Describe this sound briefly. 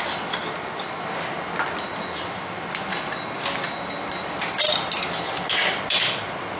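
Irregular metallic clicks and clinks of hand tools against the metal parts of an HPI Baja 5B RC car while a stuck screw is worked on, coming in clusters with short pauses between them.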